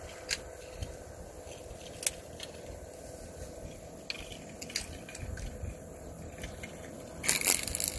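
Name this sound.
rustling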